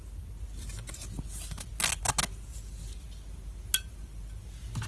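A few short scratchy clicks and taps, a small cluster about two seconds in and one sharp click near four seconds, as something is touched against the glass tube of a plasma lamp, over a faint low hum.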